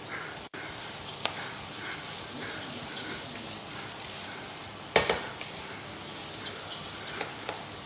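Food sizzling in hot oil in a pan, a steady hiss. About halfway through there is one sharp knock of a utensil or pot, and a few lighter clicks.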